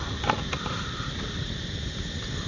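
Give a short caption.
Steady high-pitched insect drone of crickets trilling, with a few sharp cracks and knocks.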